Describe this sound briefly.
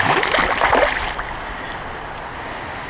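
River water flowing steadily over a shallow, rocky bed.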